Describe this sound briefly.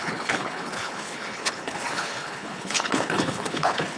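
Inline hockey play on an asphalt rink: the steady rumble of skate wheels, broken by irregular sharp clacks of sticks and puck.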